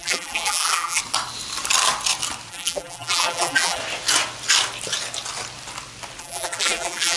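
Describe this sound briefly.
A dog crunching and chewing dry rusk cubes: quick runs of crisp crunches, broken by a few short pauses.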